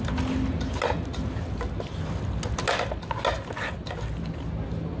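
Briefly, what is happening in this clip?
Chopped raw chicken being mixed by a gloved hand in a metal pot: irregular soft knocks and clicks of the pieces against the pot.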